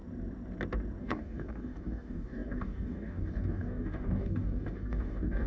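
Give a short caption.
Low rolling and wind noise inside the cockpit of the KillaJoule electric streamliner motorcycle as it moves across the salt.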